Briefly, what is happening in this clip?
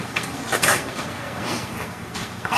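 A knife scraping across a wooden cutting board as cut ribs are pushed off onto a plate, three short scrapes among light knocks and clicks of handling.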